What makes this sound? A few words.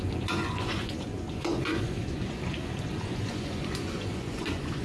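spatula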